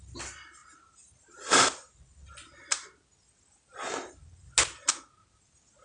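A man breathing hard during barbell squats: three loud forceful breaths, one about every two seconds in time with the reps, with a few short sharp clicks between them.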